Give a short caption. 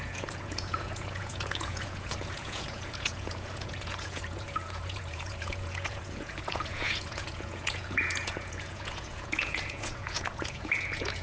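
Water dripping.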